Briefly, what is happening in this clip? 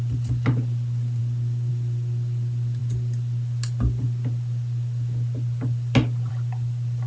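Small fly-tying scissors snipping at the head of a fly in the vise.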